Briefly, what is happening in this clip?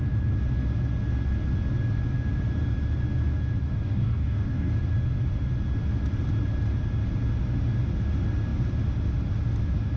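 Boeing 737-800 heard from inside the cabin during its takeoff roll, its CFM56-7B engines at takeoff thrust. A loud, steady rumble has a thin, steady high whine over it.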